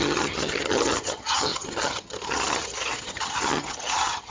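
Close-miked chewing and crunching of food, an irregular run of crisp bites and mouth noises.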